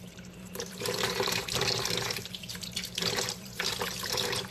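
Tap water running and splashing into a plastic bowl of raw chicken hearts in a kitchen sink as a hand rinses them. The splashing drops away for a moment at the start and twice more briefly.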